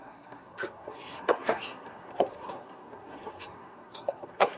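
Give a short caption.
Scattered clicks and knocks of a Baratza Encore coffee grinder's plastic casing being unscrewed with a screwdriver and handled on a tabletop.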